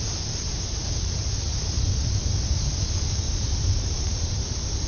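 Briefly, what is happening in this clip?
Storm wind and rain before a thunderstorm: a steady high hiss with an uneven low rumble of wind on the microphone.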